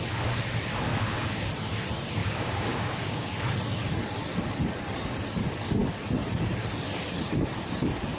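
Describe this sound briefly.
Wind gusting on the microphone over a steady wash of sea noise, with irregular buffeting thumps.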